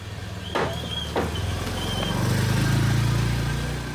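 A motorbike passing, its low engine sound swelling to a peak about three seconds in and then fading. Two sharp clicks come just before it, under a second and about one and a half seconds in.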